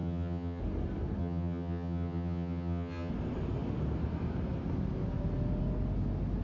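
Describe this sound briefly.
Scania articulated bus under way, heard from inside the cabin.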